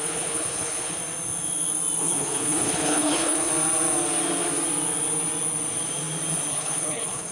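DJI S1000+ octocopter's eight rotors running in a hover, a steady hum of several tones whose pitch wanders slightly up and down. It dips a little about 1.5 seconds in and again near the end.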